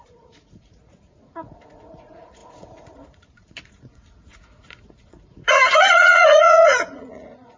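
Domestic rooster crowing once, loud and close, about five and a half seconds in, lasting a little over a second. A fainter, more distant crow about one and a half seconds in, with hens clucking quietly in between.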